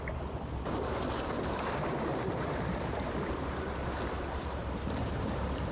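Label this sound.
waves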